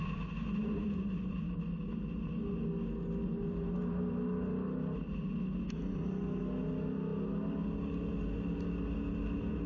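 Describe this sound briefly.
Ford Mustang race car's engine at racing speed, heard from inside the car: the pitch climbs repeatedly and drops back as it is driven hard through the gears and corners.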